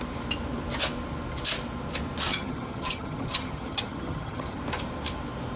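Paintbrush strokes on canvas: short, irregular scratchy swipes, about eight of them, with gaps of a fraction of a second to a second between them.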